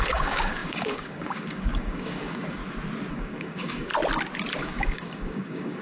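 Trout splashing in the shallows at the water's edge: a splash at the start, then a few smaller splashes about a second and about four seconds in.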